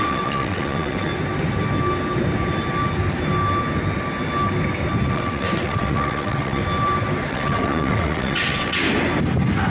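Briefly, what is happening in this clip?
A train running on nearby tracks: a steady rumble.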